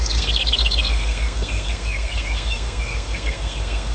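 A songbird singing: a quick run of about ten short notes in the first second, then a looser run of lower chirps and twitters, over a steady low rumble.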